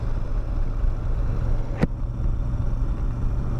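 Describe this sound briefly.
Royal Enfield Super Meteor 650's parallel-twin engine running at a steady cruise on the move, under an even rush of wind and road noise.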